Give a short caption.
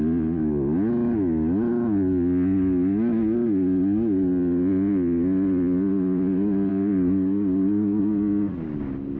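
Honda CRF250R four-stroke single-cylinder dirt bike engine through a Yoshimura RS-9T full exhaust system, heard on board while the bike is ridden.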